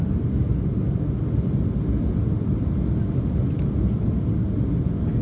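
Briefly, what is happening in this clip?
Airliner cabin noise: a steady low rumble of jet engines and rushing air, heard inside the cabin during the climb after takeoff.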